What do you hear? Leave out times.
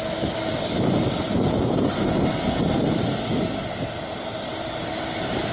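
Twin jet engines of a Boeing 777 idling as it taxis and turns on the runway: a steady jet whine over a low rumble.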